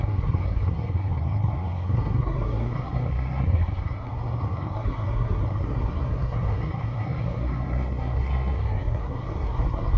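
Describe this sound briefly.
A car's engine and tyre noise while driving, a steady low rumble.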